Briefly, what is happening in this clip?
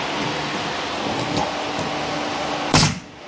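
Bostitch pneumatic coil siding nailer driving 2.5-inch ring-shank nails into plywood paneling.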